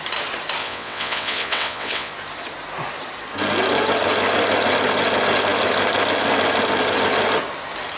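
Singer electric sewing machine stitching: after a few light clicks, the motor starts about three and a half seconds in, runs steadily with a rapid needle rhythm for about four seconds, then stops.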